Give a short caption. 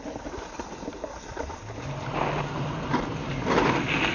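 Snowboards sliding and carving on groomed snow.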